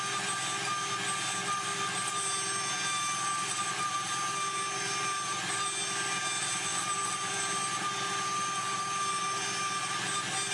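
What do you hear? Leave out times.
The DMC2 CNC mill's spindle is running with a steady high whine while a 4 mm end mill cuts 6061-T6 aluminium, the whine laid over a constant hiss of cutting and coolant spray.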